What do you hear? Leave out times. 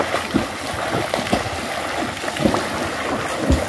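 A person swimming in a stream pool, arms and legs slapping the water in a run of irregular splashes over the running water.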